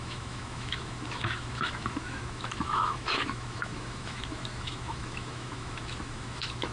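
People eating rice and curry by hand: quiet chewing with scattered small clicks and taps of fingers and a glass on plates, over a low steady hum.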